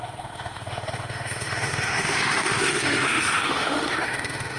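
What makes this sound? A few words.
reaper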